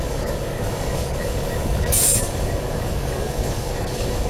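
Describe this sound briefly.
Alco RS8 diesel locomotive hauling a ballast train at low speed.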